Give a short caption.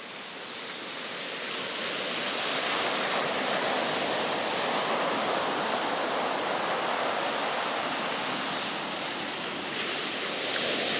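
Small ocean waves breaking and washing up a coarse-sand beach.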